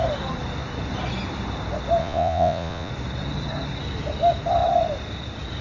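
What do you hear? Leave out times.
A dove cooing.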